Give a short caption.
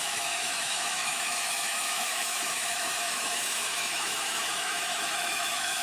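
A steam train approaching, its sound growing steadily louder.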